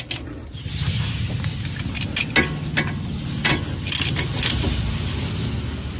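Ratchet and socket working on the front brake caliper's bolts, with scattered sharp metallic clicks as the bolts are tightened. A low steady hum comes in about half a second in and runs underneath.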